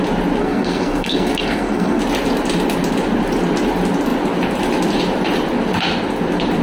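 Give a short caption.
Potato cutlets shallow-frying in oil in a frying pan, sizzling steadily. A few sharp clicks.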